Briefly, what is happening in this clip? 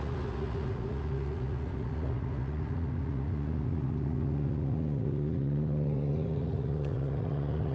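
Wind and road noise on a cycling GoPro's microphone.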